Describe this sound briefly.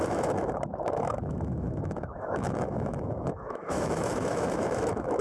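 Waves surging and splashing over intertidal rocks, with seawater washing right over the microphone again and again. The sound goes dull and thin for moments as the water covers it.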